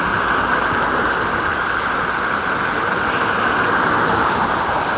Sound effects > Vehicles
Busy traffic on a wet asphalt road, 20 to 30 meters away. Recorded near an urban highway in near-zero temperature, using the default device microphone of a Samsung Galaxy S20+.